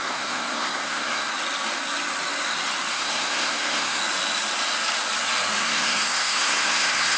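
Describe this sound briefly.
HO scale model diesel locomotive running past on the track.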